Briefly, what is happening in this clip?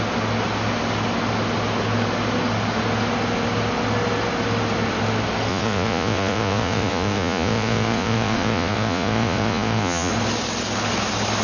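Chain flail delimber-debarker running under load: a steady loud engine drone with the spinning flail chains thrashing trees as they are pulled through.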